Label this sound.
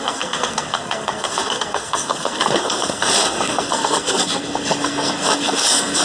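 footsteps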